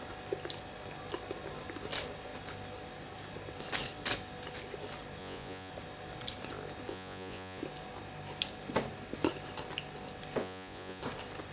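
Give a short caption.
Close-miked chewing and mouth sounds of a person eating with his fingers: irregular short clicks and smacks scattered throughout, with a faint steady hum underneath.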